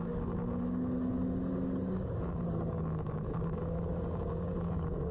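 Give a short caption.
Stripped-out dirt-oval race car's engine running hard, heard from inside the bare cabin, its note rising and falling as the driver works the throttle, over a rumble of tyres and chassis noise on the dirt track.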